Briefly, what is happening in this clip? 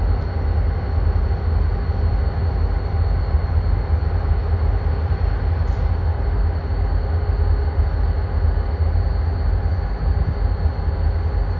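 Diesel freight locomotives, three EMD GP39-2s, running as they approach: a steady low rumble with a faint even hum above it.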